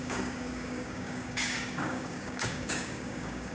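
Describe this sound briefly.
Steady machinery hum with one low steady tone, broken by several sharp knocks and clatters.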